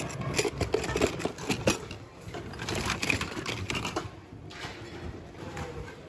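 Hands rummaging through a bin of mixed household junk: hard plastic items clattering and knocking together in quick, irregular clicks. The clatter thins out after about four seconds.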